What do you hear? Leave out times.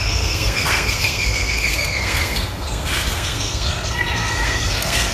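Outdoor ambience of high, thin chirping calls that hold and step in pitch, over a steady low rumble.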